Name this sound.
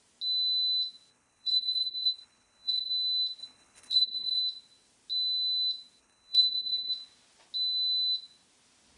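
pressure cooker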